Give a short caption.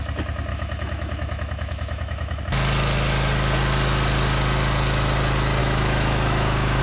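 Small tractor engine running steadily while dragging a fan-type potato digger through the soil.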